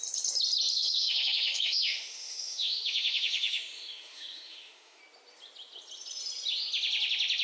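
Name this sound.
songbird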